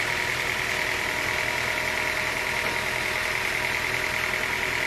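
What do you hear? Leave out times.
Band sawmill cutting lengthwise through a large mahogany log: the machine's steady running drone with a high, even whine from the blade in the wood.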